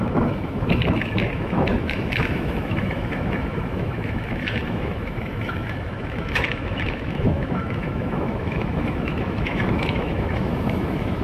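Wind rushing over the microphone and road noise of a vehicle on the move, with a few short sharp clicks and ticks scattered through.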